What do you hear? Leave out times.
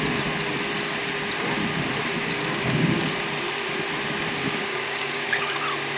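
Fast-forwarded cabin audio from an off-road vehicle driving on desert tracks: squeaky, garbled chatter and rapid clicks and rattles over a steady hum.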